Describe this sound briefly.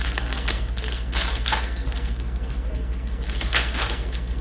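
Trading cards being flipped through by hand and tapped down on a table mat: irregular crisp clicks and slaps, over a steady low hum.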